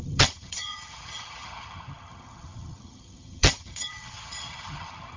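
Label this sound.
rifle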